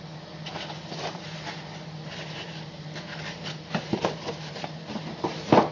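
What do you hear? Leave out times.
Cardboard egg carton being handled and eggs taken out.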